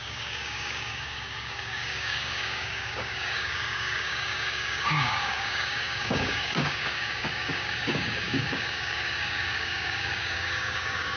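A few clicks and knocks as a Chevy Express van's side cargo door is unlatched and swung open, the sharpest click about six and a half seconds in. Underneath is a steady hiss that cuts off suddenly near the end.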